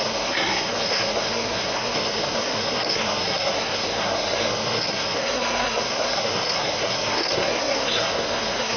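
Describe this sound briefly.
Outdoor ambience: a steady hiss dotted with many short, high chirps and ticks, typical of insects.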